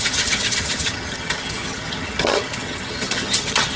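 Coarse crushed salt sprinkled from a shaker onto raw bone-in beef short ribs: a faint patter of many tiny grain ticks, with two louder ticks about two and a half seconds in and near the end.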